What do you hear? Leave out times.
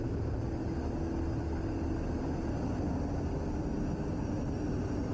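Yamaha 150 SHO four-stroke outboard on a Skeeter ZX150 bass boat running steadily at speed on plane, with the rush of wind and water.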